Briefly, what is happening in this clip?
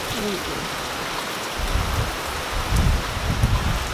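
Heavy rain pouring down in a severe thunderstorm, a steady hiss, with repeated low rumbling surges of wind buffeting the microphone.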